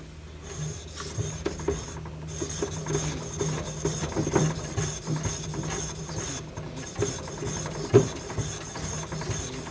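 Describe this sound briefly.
A blue-steel deba knife being rubbed back and forth on a wet Shapton Pro 2000 waterstone.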